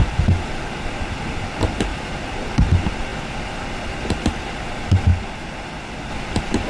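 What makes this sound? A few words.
mouse click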